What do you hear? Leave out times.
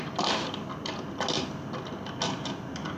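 Scattered small plastic clicks and taps as a Lego minifigure and its accessory are moved around and knocked against the bricks of a Lego toy house, a few louder taps among them.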